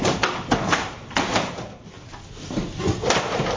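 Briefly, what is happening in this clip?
Irregular knocks, thuds and scraping of wooden floor panels being pried up and shifted on a plywood subfloor.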